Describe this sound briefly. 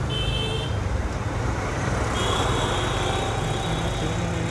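TVS Raider 125 single-cylinder motorcycle engine running steadily on the move, with wind and road noise over the microphone and passing traffic.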